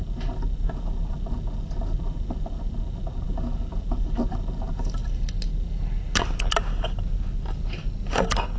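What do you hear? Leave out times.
Pens scratching on paper as words are written, over a steady low hum.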